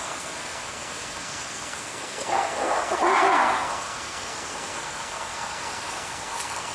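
Black-and-white ruffed lemur giving a short, low, pitched call in two parts about two and a half seconds in, over a steady background hiss.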